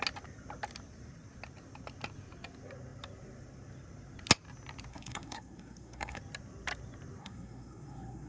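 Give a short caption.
Small scattered clicks and taps as a die-cast toy ambulance is handled and its doors are worked, with a few sharper clicks among them.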